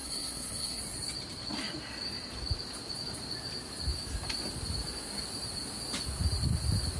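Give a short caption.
Insects chirring: a steady high-pitched trill carries on under a few faint clicks.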